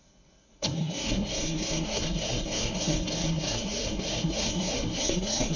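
Cold diesel engine of a 1960 Massey Ferguson 200 tractor, its glow plugs heated, being cranked over by the starter. The cranking starts suddenly about half a second in and goes on with an even chug of about four compression strokes a second, without the engine catching.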